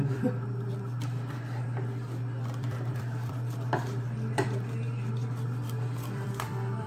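Knives knocking and scraping on wooden cutting boards as fish are filleted, a handful of sharp knocks with the loudest about four seconds in, over a steady low hum.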